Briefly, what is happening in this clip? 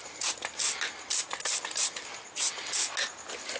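Rapid, irregular scratching and rubbing in quick bursts as the degreaser-covered engine bay is worked over.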